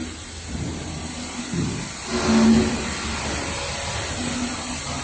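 Five-axis CNC machine's spindle milling the surface of an aircraft wing mould: a steady hiss of cutting, with a low hum that comes and goes and swells a little after two seconds in.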